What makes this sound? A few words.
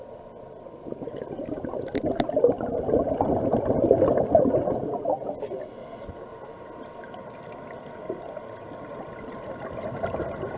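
scuba regulator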